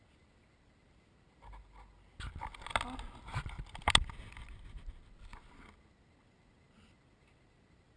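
Landing net with a pike in it being lifted out of the water and laid on the grass: the mesh and its contents rustle and scrape for about four seconds, with several knocks and one sharp, loud knock around the middle.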